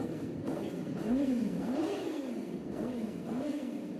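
1999 Kawasaki Ninja ZX-9R's carbureted inline-four running through a Muzzy aftermarket exhaust, blipped on the throttle: the revs rise and fall about four times over a steady idle, highest a little before the middle.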